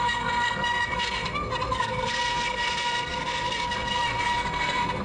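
Doall vertical bandsaw running and cutting a plate that its pneumatic table feed pulls through the blade: a steady high whine over a faint hiss.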